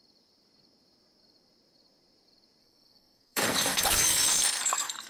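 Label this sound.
glass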